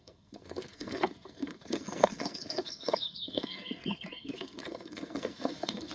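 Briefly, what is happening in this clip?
Captured songbirds (nightingales and blackcaps) scrabbling and fluttering inside small boxes bedded with wood shavings.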